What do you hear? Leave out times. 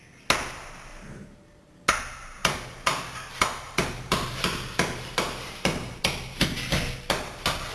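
Ball peen hammer striking a glass block to break it out of its mortar.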